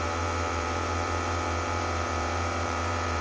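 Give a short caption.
Two 12-volt piston air compressors, one of them an All-Top 150 psi onboard unit, running together at full load to fill 2-gallon air tanks from zero. The sound is loud and steady, a motor-and-pump hum over a strong low drone.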